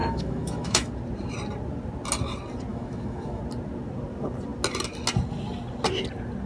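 Scattered light clicks and clinks of tableware: metal chopsticks tapping a ceramic plate, and a drinking glass handled on the table. The taps come singly, a second or more apart, with a quick cluster about two-thirds of the way through.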